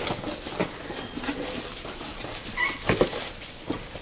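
A pet cat gives a couple of short, high squeaks about three seconds in, excited by a light reflection it is chasing, over light crinkling and clicking of bubble wrap being handled.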